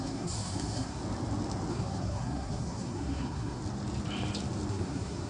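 Sausage links and skewered meat sizzling on an electric grill: a steady hiss.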